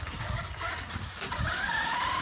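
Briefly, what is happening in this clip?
Nikko Firehawk radio-controlled buggy's battery-powered electric motor and gears whining under throttle.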